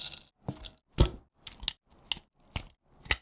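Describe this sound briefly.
Close-miked kitchen prep: a rapid series of sharp clicks, knocks and metallic clinks from a stainless-steel garlic press being handled, opened and closed.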